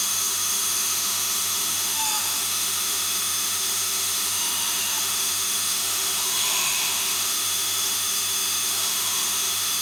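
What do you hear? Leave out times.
Portable milking machine's motor and vacuum pump running with a steady hum and whine.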